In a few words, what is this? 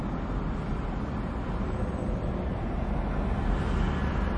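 traffic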